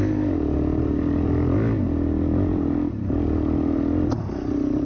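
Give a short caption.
Suzuki dirt bike engine running at low speed, its pitch rising and falling with the throttle, with a few sharp knocks and rattles from the bike jolting over rough ground.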